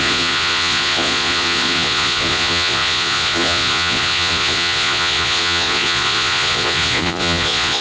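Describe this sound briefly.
Bitter melon and meat sautéing in a steel frying pan over a gas burner, giving a steady sizzle, with a spatula scraping and tapping the pan now and then as the dish is stirred.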